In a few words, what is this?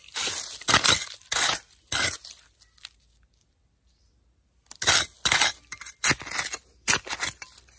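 trowel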